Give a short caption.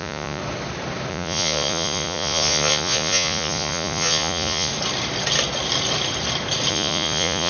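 Chain hoist running with a steady high whine and rattling chain.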